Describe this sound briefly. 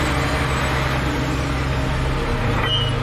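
Diesel engine of a loaded Volvo A35 articulated dump truck running under load as it drives, a steady low drone whose note shifts a few times.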